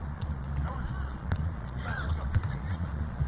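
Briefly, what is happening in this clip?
Outdoor ambience of sand volleyball: distant players' voices and scattered sharp smacks of volleyballs being hit, over a steady low rumble.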